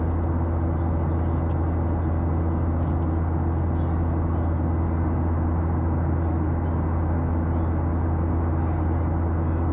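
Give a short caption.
Steady drone of a Boeing 737's turbofan engines and airflow heard inside the passenger cabin in flight, with a constant low hum.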